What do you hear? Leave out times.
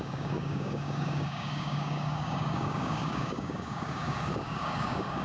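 Canadair Challenger business jet's turbofan engines running at ground idle, a steady loud rumble with a high whine that creeps slightly upward.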